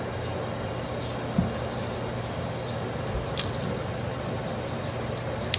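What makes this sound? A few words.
bird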